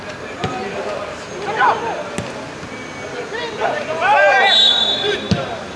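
Football players shouting to each other on an open pitch, with a loud drawn-out call about four seconds in, and a few sharp thuds of the ball being kicked.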